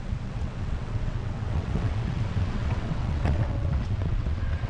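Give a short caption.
Wind buffeting the microphone: a steady, heavy low rumble with no clear pattern.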